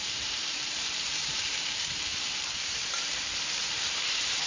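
Diced vegetables frying on the hot hard-chrome steel plate of a gas plancha: a steady sizzling hiss, with light ticks of spatulas turning them.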